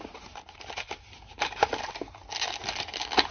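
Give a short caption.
A small cardboard box and its clear plastic insert being opened and handled, the packaging crinkling and rustling in irregular bursts with scattered small clicks.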